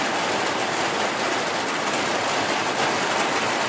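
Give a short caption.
Heavy rain falling in a steady downpour: an even hiss that holds without a break.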